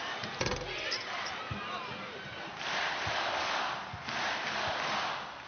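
A basketball being dribbled on a hardwood court, a series of short bounces, with arena crowd noise swelling from about halfway through.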